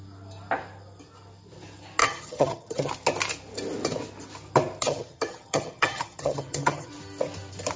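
A spoon stirring and tossing a wet salad in a stainless steel bowl, clinking and scraping against the metal. The clinks come irregularly, several a second, from about one and a half seconds in.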